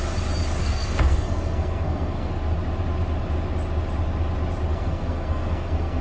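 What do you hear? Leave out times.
Iveco Cursor 8 diesel of an Irisbus Citelis city bus idling, heard from inside the cabin.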